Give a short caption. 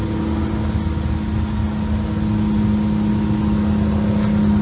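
A steady, low motor hum, the sound of an engine running.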